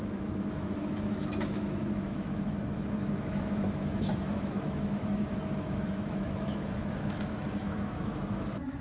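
Automatic soft-serve ice cream vending machine running as it fills a waffle cone: a steady mechanical hum with a few sharp clicks. The hum cuts off near the end.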